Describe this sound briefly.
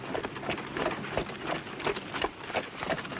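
Horse-drawn cart going by.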